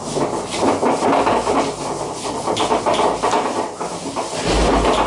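Whiteboard eraser scrubbing across the board in quick repeated strokes, wiping off marker writing. It makes a steady, scratchy rubbing.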